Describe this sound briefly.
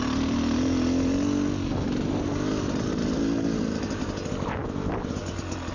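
Beta Xtrainer two-stroke dirt bike engine under way, revving up and falling back again and again with the throttle as the bike is ridden along a dirt trail.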